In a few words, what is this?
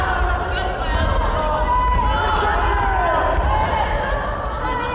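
basketball game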